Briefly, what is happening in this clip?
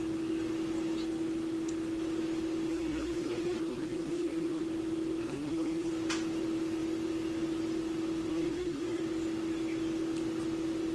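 A steady hum at one fixed pitch, unchanging throughout, over faint room noise.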